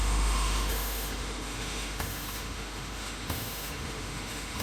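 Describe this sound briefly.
Automatic bottle filling and capping machine running: a steady mechanical clatter.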